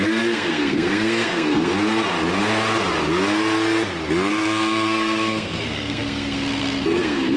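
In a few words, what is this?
quad bike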